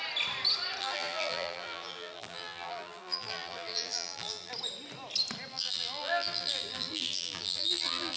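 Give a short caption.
A basketball bouncing on a hardwood gym floor as it is dribbled up the court, a run of short sharp knocks, mixed with players' shouting voices.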